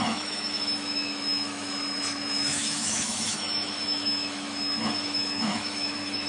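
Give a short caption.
Vacuum cleaner running steadily with a thin high whine over its hum, its hose nozzle being worked over a cat's fur.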